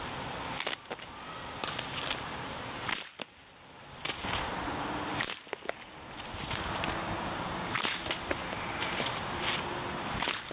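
A 2.3-metre brown leather cattle whip cracking five times, about every two and a half seconds: each a sharp crack, with fainter clicks in between.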